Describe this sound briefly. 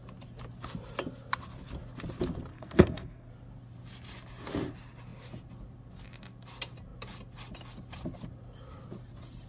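Hands working on a chainsaw's bar-mount area: a rag rubbing over the metal studs and washer, with scattered light metallic clicks and knocks.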